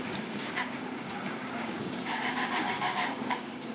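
A kiddie carnival ride with motorcycle seats, running: a steady mechanical rumble with a steady low hum and scattered rattles, loudest about two to three and a half seconds in.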